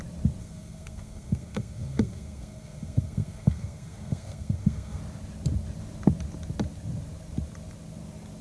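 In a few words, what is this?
knocks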